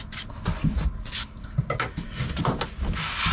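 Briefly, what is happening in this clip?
A metal blade scraping old gasket material off a marine engine's exhaust manifold in quick, repeated strokes.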